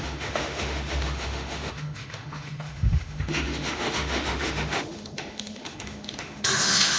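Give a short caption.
A sponge scrubbing lather into a dog's coat, a quick run of short rubbing strokes.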